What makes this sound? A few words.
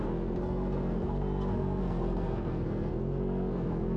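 UTV engine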